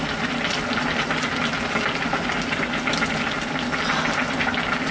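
Kimchi-jjim (braised kimchi stew) simmering in an uncovered stainless steel pot: a steady bubbling with many small pops.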